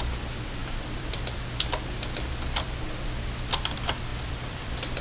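Computer keyboard keystrokes, about a dozen irregular taps, some in quick pairs, as extrude and scale shortcuts are pressed over and over. A faint steady low hum lies underneath.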